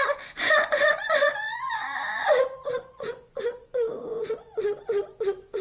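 A woman voicing a pig puppet's pretend crying: wavering wailing sobs, then a held whimper broken by quick sobbing catches about three times a second.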